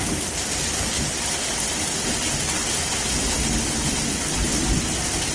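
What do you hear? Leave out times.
Rain falling steadily.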